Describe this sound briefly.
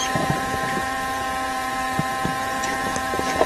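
Newly hatched Indian Runner × Khaki Campbell duckling peeping faintly.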